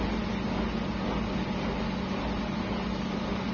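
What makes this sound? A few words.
washing machine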